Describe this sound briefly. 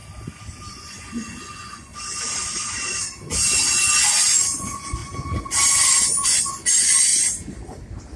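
Freight cars of a long manifest train rolling past close by.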